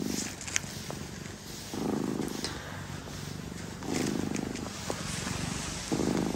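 Domestic cat purring close up while being stroked, the purr coming in four slow swells about two seconds apart.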